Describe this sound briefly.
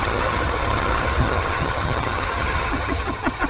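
Whitewater rapids rushing and churning around a kayak, heard close to the water, with splashing as the paddle works. A few sharp thumps cut through.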